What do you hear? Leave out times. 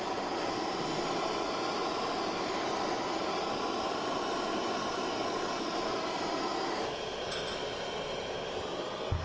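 Handheld kitchen blowtorch flame with a steady hiss, caramelizing sugar sprinkled on halved bananas. A few sharp clicks come just before it starts.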